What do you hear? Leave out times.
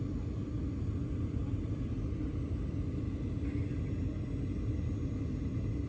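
Steady engine and airflow rumble inside the cabin of a Boeing 737-800 airliner, deep and unchanging, with a faint thin whine above it.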